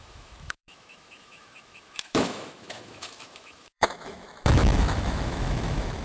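A sharp bang about two seconds in, then a louder bang about four and a half seconds in as a plastic pop bottle pumped full of compressed air bursts when hit by a crossbow arrow. The second bang is sudden and its noise dies away slowly.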